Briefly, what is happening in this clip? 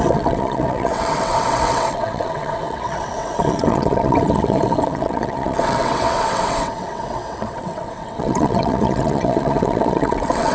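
Scuba diver breathing through a regulator underwater.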